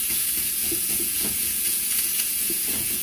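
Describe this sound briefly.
Chopped bacon sizzling in a frying pan as a plastic spoon stirs and turns it, with scattered short scrapes and taps of the spoon against the pan.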